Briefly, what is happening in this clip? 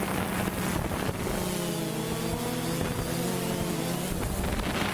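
DJI Phantom quadcopter's motors and propellers whining steadily, picked up by the camera on the drone itself, with wind rushing over the microphone.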